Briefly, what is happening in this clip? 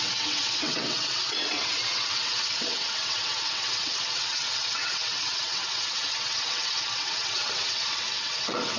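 Sliced onions frying in hot oil in a steel kadai.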